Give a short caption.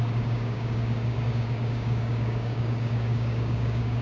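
Steady low motor hum over an even rushing noise, unchanging throughout: a running electric fan.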